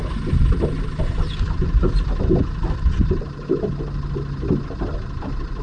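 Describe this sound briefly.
Water lapping and slapping against the hull of a small fiberglass boat, with wind buffeting the microphone.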